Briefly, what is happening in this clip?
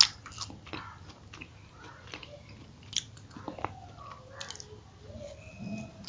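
A child chewing and biting mango jelly close to the microphone: irregular wet mouth clicks and smacks.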